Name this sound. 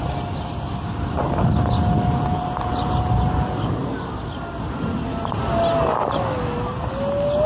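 RC airplane motor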